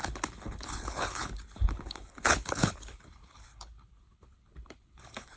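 A paper envelope being torn open and crinkled by hand, with sharp crackles in the first three seconds, then only faint handling rustles.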